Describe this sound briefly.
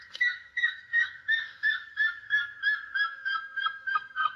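Red-legged seriema calling.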